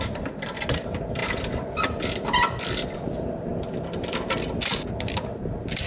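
Ratchet wrench clicking in short irregular runs, a few clicks a second, as exhaust header flange nuts are snugged up a little at a time to seat the pipes into their copper gaskets.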